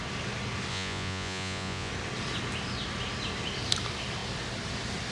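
Outdoor night ambience: a steady background hiss with a faint low hum, faint scattered high chirps, and one short click about three and a half seconds in.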